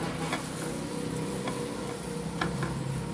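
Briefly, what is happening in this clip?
A spoon scraping and clinking in a bowl as fajita filling is scooped out and spread on a tortilla, with plastic food-prep gloves crinkling.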